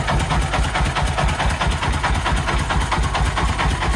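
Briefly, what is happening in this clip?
Diesel engine of a three-wheeled công nông dump truck, modified to 40 horsepower, idling steadily with an even, regular beat.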